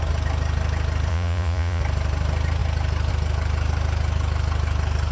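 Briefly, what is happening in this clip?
Old Ford tractor's engine running steadily as it pulls a potato plow through the rows, a constant low drone.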